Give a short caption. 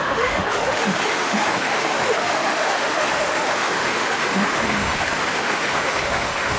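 A live audience laughing and applauding in one long, steady wave.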